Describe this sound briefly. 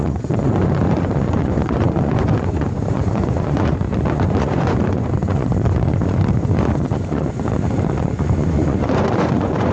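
Loud wind buffeting the microphone of a camera riding on a moving motorcycle, a steady rushing flutter with the road noise of the ride beneath it.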